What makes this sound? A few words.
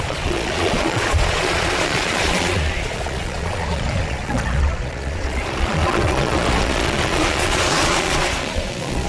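sea waves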